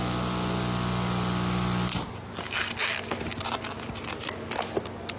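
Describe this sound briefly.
A sharp click.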